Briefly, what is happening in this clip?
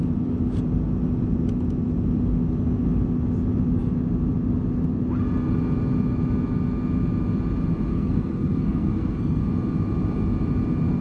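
Boeing 737-300 cabin noise in the climb after takeoff: a steady roar from the CFM56-3 engines and the airflow.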